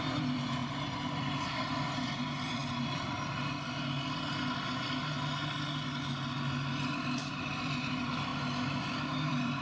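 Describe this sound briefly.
Claas Jaguar 950 self-propelled forage harvester running under load, chopping grass and blowing it into a loader wagon driven alongside by a tractor. The machinery hum is loud and steady, holding one pitch throughout.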